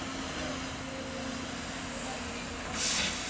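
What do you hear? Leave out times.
Heavy diesel engines of a Volvo EC250DL excavator and a tipper dump truck running steadily under work.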